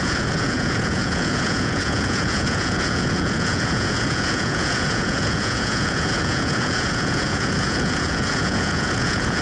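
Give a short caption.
Steady rush of wind and road noise from a motorcycle cruising along an open road, picked up by a camera on the moving bike.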